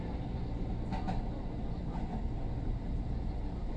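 Running sound of a 205-series 3100 electric commuter train heard from inside the car: a steady low rumble of wheels on rail, with two short sharp knocks, about a second in and again at the end.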